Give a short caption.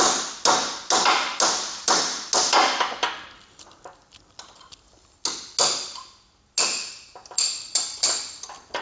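Hammer striking the pin of a steel SC78 conveyor chain's master link to drive it out.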